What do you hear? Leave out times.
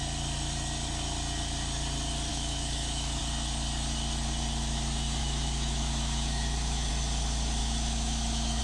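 Portable band sawmill running: its engine holds a steady note while the band blade saws along a squared timber beam.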